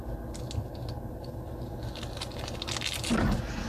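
Small plastic bag of metal ear plugs being handled and opened by hand: faint crinkles and light clicks, then two louder sharp crackles close together near the end.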